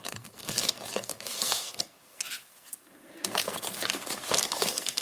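Thin clear plastic bag faintly crinkling and crackling as it is pulled off a toy's cardboard-and-plastic display box, with a short lull a little after the middle.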